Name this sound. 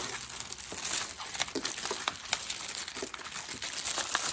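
plastic bag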